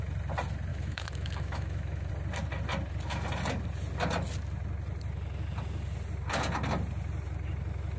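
A truck engine idling steadily, with dry sugarcane leaves crackling and crunching in several short bursts as they are stepped and knelt on, the loudest burst about two-thirds of the way through.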